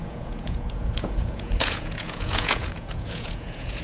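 Plastic wrap crinkling under gloved hands, in uneven rustling bursts, the loudest about two seconds in and again a little after.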